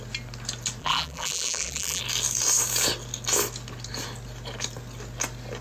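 A person biting and chewing chili-coated seafood close to the microphone, in irregular wet mouthfuls.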